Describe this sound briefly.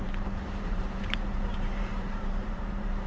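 Mercedes-Benz Citaro C2 city bus idling while stopped, a steady, even engine hum with no revving.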